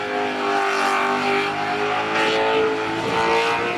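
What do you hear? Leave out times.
Holden VK Commodore burnout car's V8 held at very high revs for a long burnout.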